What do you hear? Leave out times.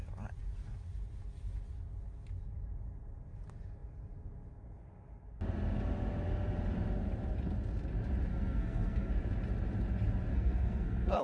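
Road noise inside a moving car, a steady low rumble that slowly eases off.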